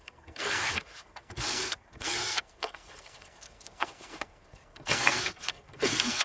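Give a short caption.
Cordless drill-driver running in short repeated bursts, backing screws out of a shed's wooden cladding boards.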